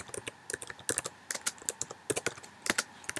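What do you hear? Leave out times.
Typing on a computer keyboard. A few single key clicks come first.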